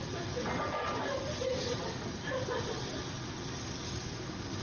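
Wagyu beef cubes sizzling on a hot steel teppanyaki griddle, a steady hiss, with a couple of short scrapes and taps of the chef's metal spatula and fork on the steel about a second in.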